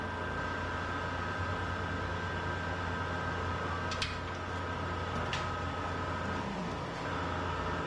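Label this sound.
shop machine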